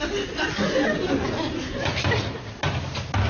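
Indistinct voices chattering, followed by a series of about five sharp knocks in the second half.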